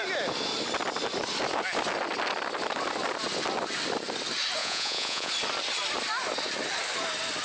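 Spectators talking over the running engines of banger racing cars on the track.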